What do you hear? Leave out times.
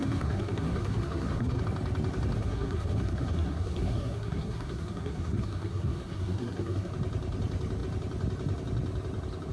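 Small diesel engine of a loaded two-wheel tractor chugging with a fast, even knock.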